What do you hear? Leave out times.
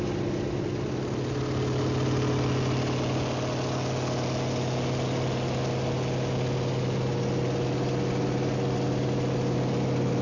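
Antonov An-2's 1,000 hp nine-cylinder radial engine and propeller running steadily in flight, heard from inside the cockpit.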